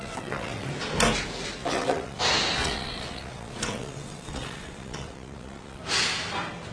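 Scattered knocks and bangs, about half a dozen, fairly faint and irregularly spaced, like doors and kitchen objects being shut and put down.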